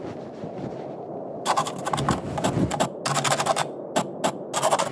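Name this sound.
marker pen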